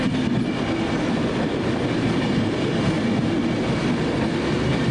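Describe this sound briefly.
Avanti West Coast Class 390 Pendolino electric train arriving at the platform.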